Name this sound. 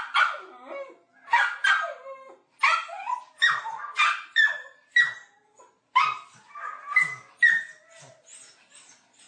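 dog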